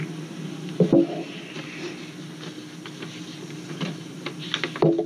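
Room sound of an old lecture recording in a pause between sentences: a steady low hum with scattered small clicks and knocks, and brief low voice sounds at the start, about half a second in, and near the end.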